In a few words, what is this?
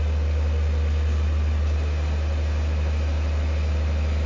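hum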